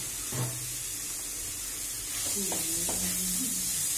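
Chicken pieces and vegetables sizzling in an oiled nonstick kadai over a gas flame, with a spatula stirring and scraping through them. The sizzle steps up about two seconds in, and a few quick spatula strokes come near the end.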